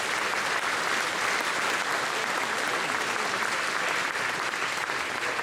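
Large audience clapping steadily: sustained applause from a hall full of people.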